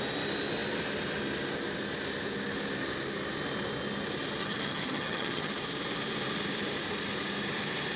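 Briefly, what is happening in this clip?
Avro RJ100's Lycoming LF507 turbofans running on the ground with a steady, high whine.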